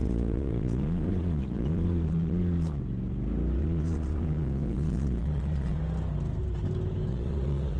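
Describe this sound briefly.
Polaris RZR Turbo S side-by-side's engine revving up and falling back again and again as it is throttled over rock ledges in a slow crawl, with short knocks and rattles from the chassis.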